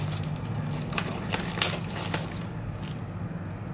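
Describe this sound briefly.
Thin plastic bag and paper bag crinkling and rustling in short bursts as a hand handles it and picks food out.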